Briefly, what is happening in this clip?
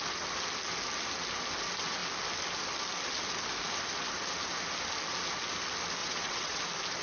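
Rain falling steadily: a loud, even hiss.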